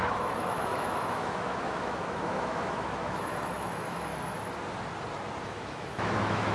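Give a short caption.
Steady road traffic noise from cars and trucks passing on a busy road, with low engine hums rising and falling as vehicles go by. The sound changes abruptly a few times.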